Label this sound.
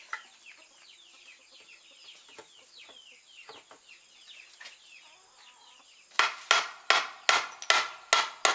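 hammer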